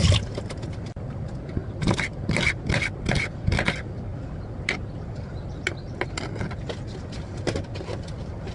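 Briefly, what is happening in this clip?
Knife cutting pineapple on a plastic cutting board: clusters of sharp knocks as the blade meets the board.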